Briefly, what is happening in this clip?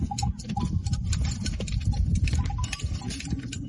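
Hand shears snipping goat hair: many light, irregular clicks over a low, uneven rumble.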